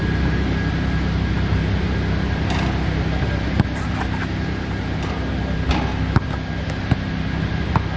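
A basketball thumping on an outdoor court surface several times at uneven intervals, over a steady background rumble.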